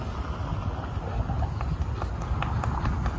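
Wind buffeting the microphone in a low, uneven rumble, with a run of light clicks or taps, about three or four a second, starting about a second in.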